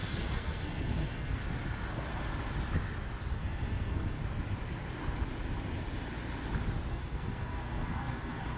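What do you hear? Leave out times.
Engine and road noise of a moving vehicle: a steady low hum under an even rushing noise.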